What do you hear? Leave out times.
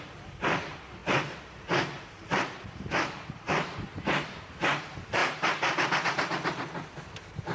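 Steam locomotive working hard as it starts a passenger train.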